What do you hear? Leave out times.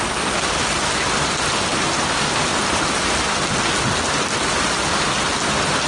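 Steady rain falling on a lawn and trees, an even hiss with no change in strength.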